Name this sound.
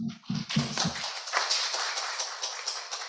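applause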